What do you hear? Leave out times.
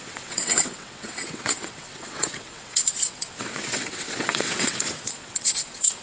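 Rummaging in a backpack.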